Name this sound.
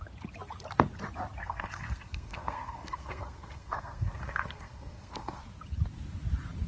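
kayak paddle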